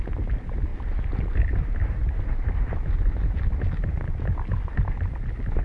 Vyžuonos, Lithuania, flooded river underwater
it is interesting to visit the same sound places in different seasons. underwater of flooded river in springtime
12 March 2019